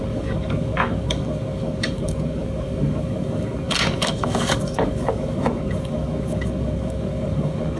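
Small clicks and rustles of phone parts being handled: a battery and a plastic charging clip picked up and fitted, with a louder cluster of clicks about three and a half to four and a half seconds in, over a steady low hum.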